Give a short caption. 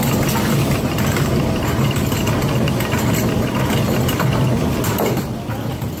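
Electrically driven stone grist mill running, its millstones grinding wheat fed from a wooden hopper: a steady low hum and rumble with scattered light knocks.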